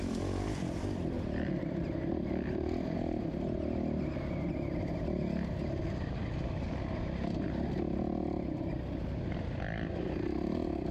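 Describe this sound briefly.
Dirt bike engine running steadily as the bike is ridden along a dirt trail, loud and close to the microphone.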